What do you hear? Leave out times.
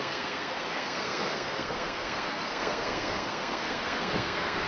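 River rapids rushing steadily around a solo canoe running whitewater.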